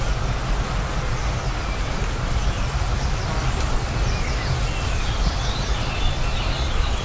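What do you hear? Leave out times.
Open-field outdoor ambience: small birds chirping faintly and sparsely over a low, steady rumble of wind on the microphone.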